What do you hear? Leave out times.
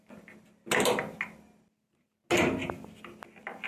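Plastic clicks, knocks and rattles as wire connectors and the plastic control-panel parts of a washing machine are handled and prised apart with a screwdriver.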